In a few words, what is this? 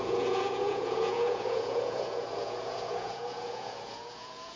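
bandsaw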